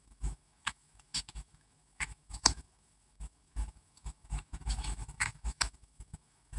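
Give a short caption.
Tarot cards being flipped and laid one by one on a tabletop.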